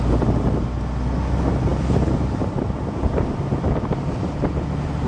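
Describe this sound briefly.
Wind buffeting the microphone on the open bow of a small ferry under way, with water splashing against the hull.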